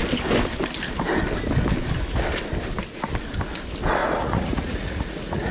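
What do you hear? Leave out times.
Mountain bike riding over a rough dirt trail, with wind buffeting the microphone. Frequent sharp knocks and rattles come from the bike.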